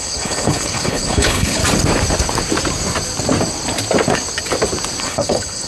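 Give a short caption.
Irregular knocks and rustling, like footsteps or an animal moving about, over a steady high-pitched drone.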